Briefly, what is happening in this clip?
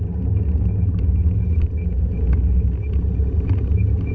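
Honda motor scooter being ridden along a road: steady engine and road rumble picked up by a camera mounted low on the scooter's front.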